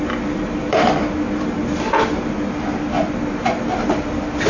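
Handling clicks and knocks from a Skymarks Supreme Boeing 737 MAX 8 model airliner being fitted onto its display stand: two sharper knocks about a second and two seconds in, then several lighter clicks.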